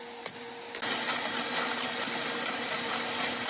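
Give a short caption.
A hand hammer striking red-hot 4140 steel on an anvil while a hammer head is forged. The blows come irregularly, each a sharp metallic clink with a high ring, over a steady low hum.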